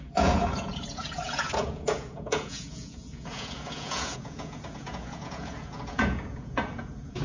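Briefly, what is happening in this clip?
Water and liquid sounds in a small room, with scattered clicks and knocks of things being handled.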